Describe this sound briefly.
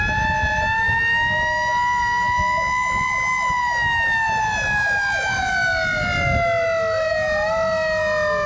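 Fire truck sirens sounding together.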